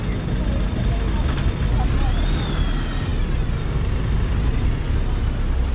Cra., Bogotá, Colombia - Venececia, Av. 68
It is a main avenue in a popular and commercial neighborhood in the south of Bogota. The engines of the cars and buses that pass through this area at 6pm as the main corridor. The whistles of cars and motorcycles are heard from time to time in the foreground along with people riding their bicycles at a considerable speed. People pass by talking loudly in colloquial language.
21 May 2021, 18:00